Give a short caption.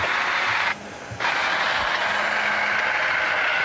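Hand-held fire extinguisher discharging onto a burning rolled-over vehicle.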